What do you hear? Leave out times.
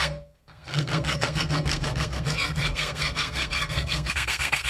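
Flat hand file rasping across the steel handle of an old adjustable wrench held in a vise, in quick, even repeated strokes.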